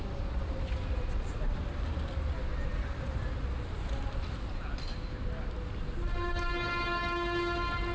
amsterdam, köningsplein, tram stop
a tram leaving the tram stop ringing a bell sign. international tourists crossing the street
international city scapes - social ambiences and topographic field recordings
6 July 2010, 16:46